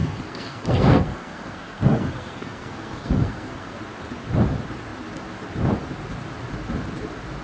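Soft rustles and low rubbing thumps of a crocheted cotton mat and yarn being handled while a yarn tail is worked through the stitches with a crochet hook: five or six short bursts, roughly a second apart.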